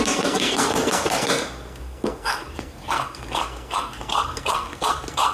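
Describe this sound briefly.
A foaming soap pump bottle used as a coffee frother: it is shaken.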